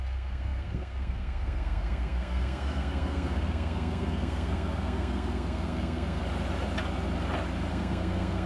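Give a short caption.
Heavy earthmoving machine's diesel engine working under load.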